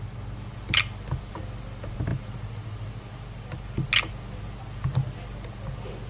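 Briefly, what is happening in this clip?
Computer mouse clicks as letters are picked on an on-screen keyboard.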